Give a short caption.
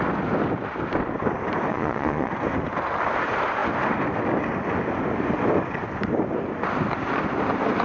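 Wind rushing over the microphone of a camera carried by a downhill skier, mixed with the steady hiss of skis sliding on packed snow. The noise swells and eases a little with speed and turns.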